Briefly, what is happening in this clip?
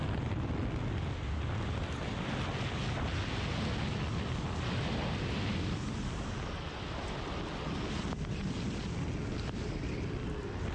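Heavy wind buffeting and rushing on an onboard microphone as a drift trike runs at speed on a wet road, with the hiss of its wheels on the wet tarmac underneath. No engine is heard.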